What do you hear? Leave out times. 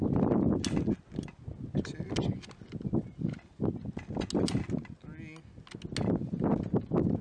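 Wind buffeting the microphone in strong low gusts, with scattered sharp clicks and knocks of a hand tool working on the rifle as its barrel is torqued back in.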